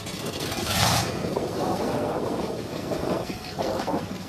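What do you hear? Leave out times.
Engine of a Holden HX ute converted into a tractor truck, running steadily with a low hum.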